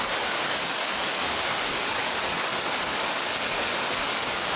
Medium-sized waterfall in Northern Spain (Burgos)
This is a 10-meter-high waterfall formed by the small river Molinar in Tobera, a beautiful tiny village in the mountains of Burgos (Spain). Quite a refreshing sight.
Recorded with Sony PCM-D50.
cascade, field-recording, water, waterfall